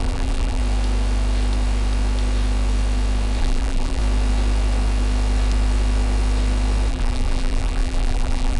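Steady low electrical mains hum with a faint even hiss, the recording's background noise with no voice.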